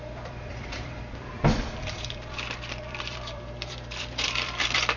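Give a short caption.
Oven-baked parchment paper crackling and tearing as it is pulled open by hand, in irregular bursts.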